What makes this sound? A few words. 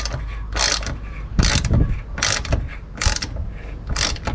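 ratchet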